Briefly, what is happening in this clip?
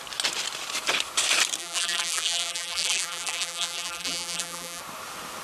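Dry leaf crackling and crunching as gloved hands crumple and break it up.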